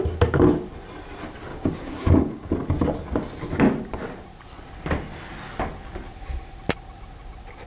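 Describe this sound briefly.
Cardboard puzzle boxes being handled and moved about: irregular knocks, thumps and rustles.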